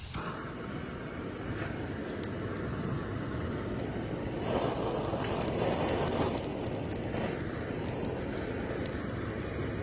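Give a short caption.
Steady rushing noise of a handheld fire-starting device blasting at charcoal to get it burning.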